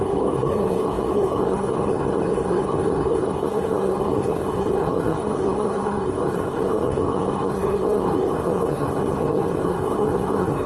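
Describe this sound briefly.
Hoover H-Wash 300 Plus washing machine spinning its empty drum at a steady 600 rpm: an even hum with a thin high-pitched whine over it. The owner suspects the drum bearings may be starting to go.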